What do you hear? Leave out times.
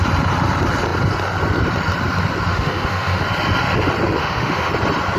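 Fendt 720 Vario tractor's six-cylinder diesel engine running steadily under load while its front and trailed John Deere disc mowers cut grass, a continuous drone that grows gradually louder as the tractor approaches. Some wind noise on the microphone.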